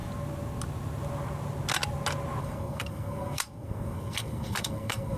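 A string of sharp clicks and clacks from an MP35 submachine gun being handled, about ten in all at uneven spacing. The loudest clack comes a little past halfway through.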